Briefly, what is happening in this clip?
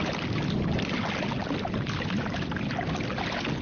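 Water splashing and slapping against a fishing kayak's hull, with wind buffeting the microphone and scattered small knocks and splashes.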